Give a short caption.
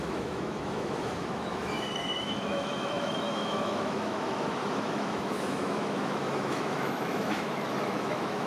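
R42 subway train pulling into an elevated station: a steady rumble of steel wheels on the track that eases as it slows.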